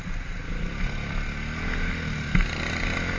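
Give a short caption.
Dirt bike engine heard up close from the rider's helmet, its pitch rising and falling over and over as the throttle is opened and rolled off.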